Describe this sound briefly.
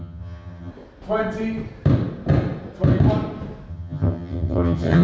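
A 6 kg medicine ball thudding against a boarded wall during wall-ball reps.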